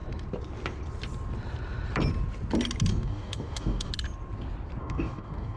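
Irregular metallic clicks and rattles of a black banding strap and a hand strapping tensioner being handled as the strap is fitted around a large glass panel, the clicks bunching together in the middle.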